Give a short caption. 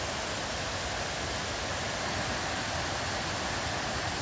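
Steady rushing of water from a large river waterfall.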